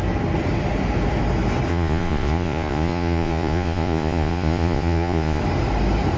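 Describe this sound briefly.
Steady cabin drone of a jet airliner in cruise, heard from a window seat: turbofan engine and rushing airflow, a deep even rumble with a faint steady whine above it.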